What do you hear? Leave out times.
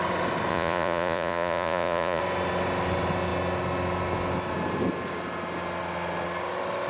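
Kubota DC-105X rice combine harvester running under load while harvesting: its diesel engine and threshing machinery make a steady, many-toned mechanical drone.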